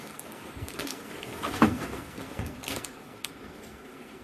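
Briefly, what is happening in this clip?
Heavy monsoon rain falling steadily with an even hiss.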